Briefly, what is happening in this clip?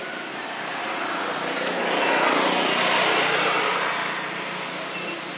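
A vehicle passing by.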